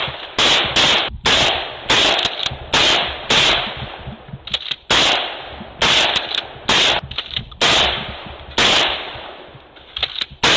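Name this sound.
shotgun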